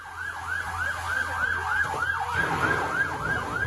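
A siren in a fast rise-and-fall yelp, about three to four cycles a second, starting abruptly, over a low steady hum.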